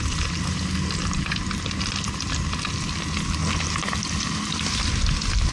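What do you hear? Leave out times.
Breaded sunfish fillets sizzling and crackling in hot oil in a skillet as they are laid in with a fork, over a steady low hum.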